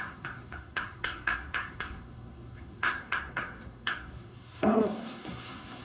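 A spatula stirring and scraping thick cream in a small glass bowl, in short light strokes about three a second. About five seconds in comes a single louder knock with a brief ring.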